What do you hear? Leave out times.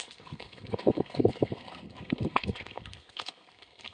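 Horses walking on a gravelly dirt road, their hooves striking the ground in irregular steps, with voices and laughter in the background.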